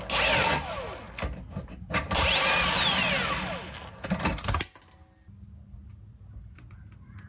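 Cordless 24-volt impact wrench running in two bursts as it backs out the rear differential mount bolts, a short one at the start and a longer one of about two and a half seconds that winds down in pitch. After that only a faint low hum remains.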